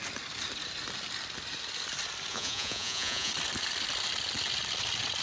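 Toy RC 4x4 rock crawler's small electric motor and gearbox whining as it drives over rough asphalt, with a few light clicks from the wheels on grit. It gets louder from about halfway through as the car comes up close.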